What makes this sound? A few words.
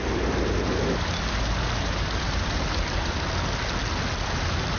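fountain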